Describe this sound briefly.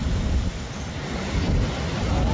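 Rhine Falls roaring close at hand, a dense rush of falling water, with wind gusting on the microphone.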